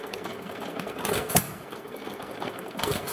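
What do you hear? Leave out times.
1½ hp Gade air-cooled hit-and-miss engine running.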